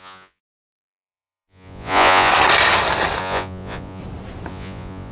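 Granules of kanuma, a soft, porous volcanic rock used as potting grit, stirred by hand in a bowl. The grains crunch and rattle for about two seconds, starting about one and a half seconds in, followed by a few faint clicks.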